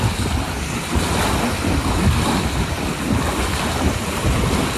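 Small waves washing onto a beach, with wind rumbling on the microphone.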